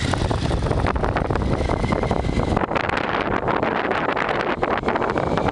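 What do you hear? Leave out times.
2006 Triumph Scrambler's 865 cc parallel twin running through Norman Hyde TOGA pipes as the bike rides off and around.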